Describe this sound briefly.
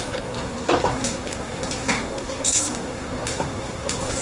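Close-up chewing and biting into deep-fried catfish, with scattered sharp clicks and scrapes of a fork against the plate.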